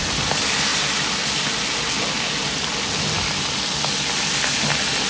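Whole carp pan-frying in hot oil in a wok: a steady sizzle with scattered small pops.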